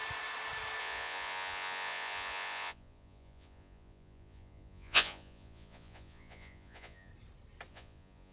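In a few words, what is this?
rotary tool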